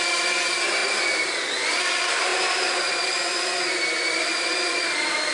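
Small quadcopter drone's electric motors and propellers whining in flight. The pitch rises about one and a half seconds in, then eases and climbs again as the throttle changes.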